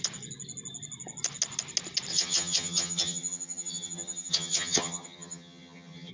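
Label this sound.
clicks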